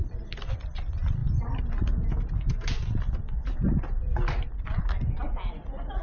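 Handling noise from a body-worn action camera while its wearer walks: a steady low rumble with scattered rubbing clicks and knocks.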